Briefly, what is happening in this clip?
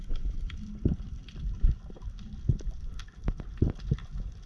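Water sloshing and gurgling. Scattered clicks come first.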